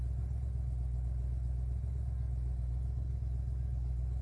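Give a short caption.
1972 De Tomaso Pantera's Ford 351 Cleveland V8 idling steadily, a low, even engine note.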